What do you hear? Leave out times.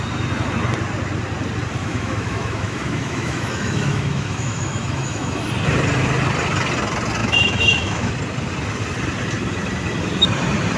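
Road traffic heard from the back of a moving motorbike: a steady low engine and road rumble from the bike and the buses and motorbikes around it.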